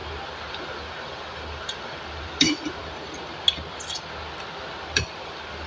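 Someone eating rice by hand at a table: a few short, sharp clicks and smacks from mouth and plate, bunched about halfway through, over steady low room noise.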